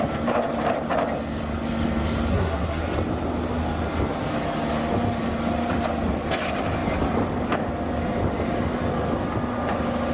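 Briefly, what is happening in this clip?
Cat 330D crawler excavator's diesel engine and hydraulics working through digging and loading cycles, the engine pitch wavering up and down as it loads. A few short knocks and thuds come as bucketloads of soil are dumped into a steel tipper truck body.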